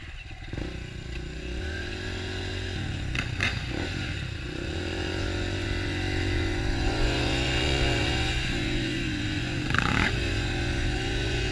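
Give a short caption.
Dirt bike engine running under way, its revs rising and falling again and again as the throttle opens and closes.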